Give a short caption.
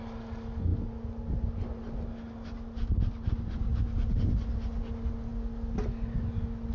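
A strong honeybee colony in an open hive, buzzing as one steady hum with its overtone. Underneath are low wind rumble on the microphone and scattered knocks and scrapes of a metal hive tool against wooden frames.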